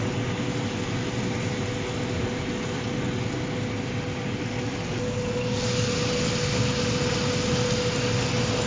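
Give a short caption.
Steady hiss and hum of a lit grill, with one constant tone throughout.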